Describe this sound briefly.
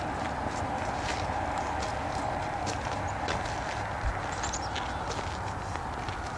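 Road ambience with indistinct voices and a car driving past.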